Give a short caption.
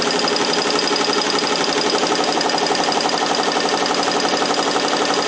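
Barudan multi-needle embroidery machine stitching a cap.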